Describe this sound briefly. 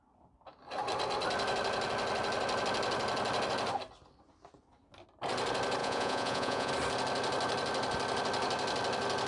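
Computerized sewing machine stitching a fabric strip onto a terry-cloth towel.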